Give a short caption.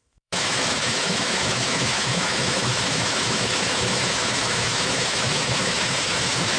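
Small waterfall pouring over a rock ledge into a shallow pool.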